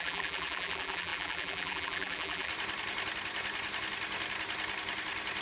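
Kia G4NA four-cylinder engine being cranked on its starter motor with the spark plugs removed and the injectors disconnected, a steady rapid whirr. This priming spin pumps oil through the freshly rebuilt engine until the oil pressure light goes out. It stops abruptly just before the end.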